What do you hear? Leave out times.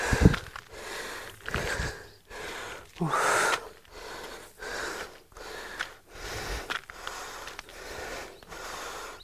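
A person breathing hard and fast from climbing uphill on foot, in quick regular breaths with several louder, harsher gasps along the way.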